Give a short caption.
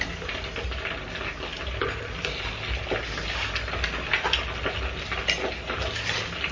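Hot oil sizzling and bubbling in an electric fondue bourguignonne pot with pieces of meat cooking on fondue forks, with small clinks of forks and knives on plates throughout.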